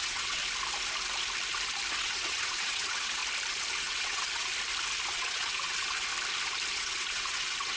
Lavoir Saint Léonard à Honfleur (Calvados)
Honfleur, France, 18 February 2011